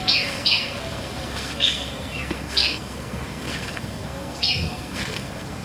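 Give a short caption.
A bird chirping outdoors: short, falling chirps, about seven, irregularly spaced with some in quick pairs, over a low steady background.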